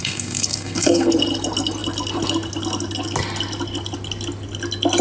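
Thin stream of tap water trickling and dripping into a large plastic water jug, faint, with a few small splashy ticks.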